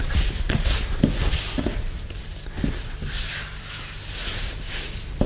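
Hands kneading rye bread dough on a floured worktop: soft rubbing and brushing, with a few dull thuds as the dough is pressed and folded, the clearest one near the end.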